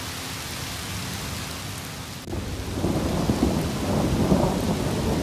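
Steady rain, then about halfway through a rumble of thunder sets in and builds, peaking a couple of seconds later.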